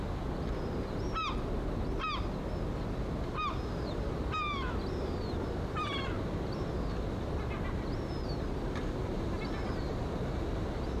Seagulls at West Bay
hear waves in distance and someone repairing their boat. WLD 2011
Bridport, Dorset, UK